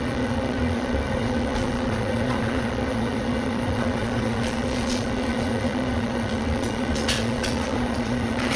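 Microwave oven running with a steady electrical hum and fan noise. A few faint ticks come in the last few seconds.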